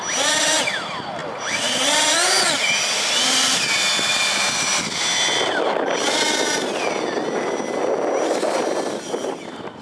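Twin electric ducted fans of an RC model A-10 jet whining, throttled up and down in several rising-and-falling surges, with a steadier high whine between, as the model taxis on the runway.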